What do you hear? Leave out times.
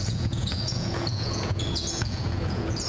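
Basketball bouncing on the court as it is dribbled, with sneakers squeaking in short high streaks over the low, steady rumble of a large sports hall.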